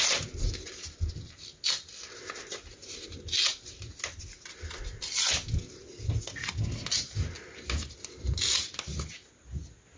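Black construction paper being torn by hand into small pieces: about half a dozen short rips, one every second or two.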